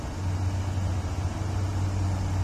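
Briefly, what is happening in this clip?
Vehicle engines idling in a stopped traffic queue.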